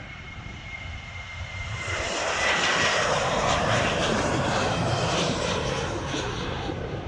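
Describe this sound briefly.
Ryanair Boeing 737 jet engines at take-off power as the airliner rolls and lifts off.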